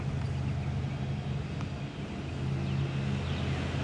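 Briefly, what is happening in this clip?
Steady low hum of a running vehicle engine.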